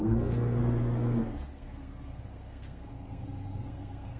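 A loud, steady pitched hum from a motor yacht's machinery comes in with a quick rise about a quarter-second in, holds for over a second, and cuts off. After it the yacht's engines keep up a low steady hum.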